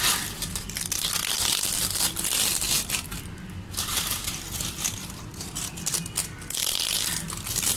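Crisp fried papdi crackling and crunching as pieces are broken by hand and scattered over the chaat, in irregular bursts, the loudest about six and a half seconds in.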